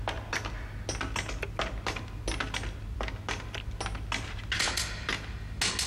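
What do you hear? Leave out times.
Science-fiction soundtrack effects.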